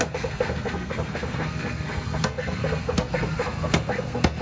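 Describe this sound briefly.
Power hammer pounding a red-hot block of railroad-track steel with rapid, uneven metal-on-metal blows, part of the time onto a handled punch held on the steel. A steady low hum runs underneath.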